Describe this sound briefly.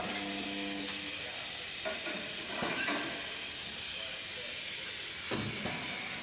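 Corghi tire changer at work: a steady hiss of air.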